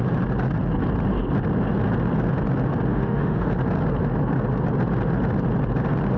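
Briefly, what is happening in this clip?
Longboard wheels rolling over pavement: a steady, unbroken rumble.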